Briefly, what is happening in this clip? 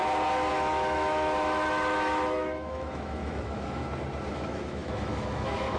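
Indiana Northeastern diesel freight locomotives passing close.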